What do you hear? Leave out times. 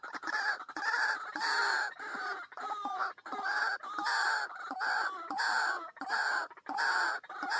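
White-breasted waterhen calling.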